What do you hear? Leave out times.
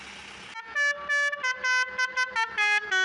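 Basuri telolet horn on a tour bus playing tunes.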